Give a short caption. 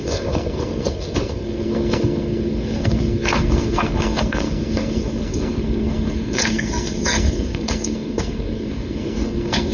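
Shovel digging into snowy earth: scattered scrapes and crunches of the blade in the dirt.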